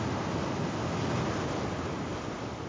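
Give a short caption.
Ocean surf breaking on rocks.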